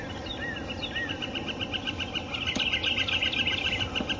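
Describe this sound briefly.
Wild songbirds singing.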